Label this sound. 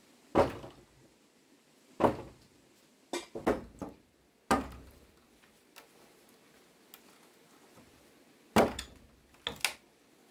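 knocking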